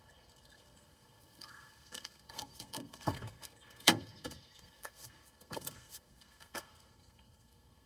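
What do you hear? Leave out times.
Scattered knocks, clicks and thuds of a motorhome's doors and hatches being worked.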